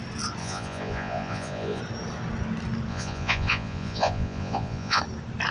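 Footsteps on rough ground: a few sharp, irregularly spaced steps or scuffs in the second half, over a faint low hum.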